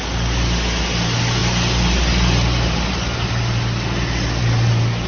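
Steady low hum and rumble of road traffic, with an engine-like drone underneath.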